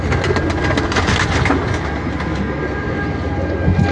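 Domestic pigeons cooing in a loft, with a burst of sharp clatter in the first two seconds.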